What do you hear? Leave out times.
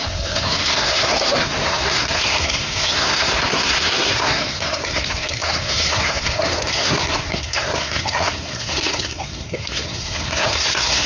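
Shallow muddy water splashing and trickling as a person wades through it and moves an aluminium pot in it, coming in uneven surges.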